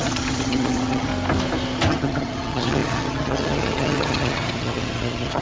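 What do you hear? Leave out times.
Cat 277D compact track loader's diesel engine running steadily under load while it pushes through brush and small trees, with branches cracking and snapping.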